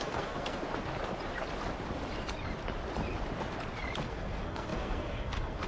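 Wind buffeting the microphone over water lapping and splashing against a kayak, with many short sharp splashes scattered throughout as a school of feeding red drum break the surface around the boat.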